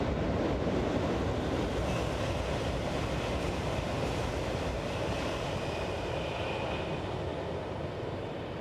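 JR East E2 series Shinkansen passing at high speed: a loud, steady rush of air and wheel noise that comes up suddenly, is loudest about half a second in, and then fades slowly.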